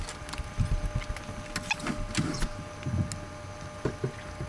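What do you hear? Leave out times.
Small metal camera dial parts being picked up, fiddled with and set down on a workbench.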